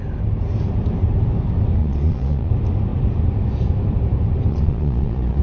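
Steady low rumble of a car driving along a snow-covered highway, heard from inside the cabin: tyre and road noise with the engine underneath.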